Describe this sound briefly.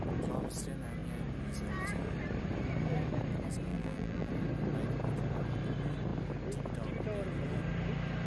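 Busy town street traffic: motorcycle and car engines running, horns sounding now and then, and people's voices around.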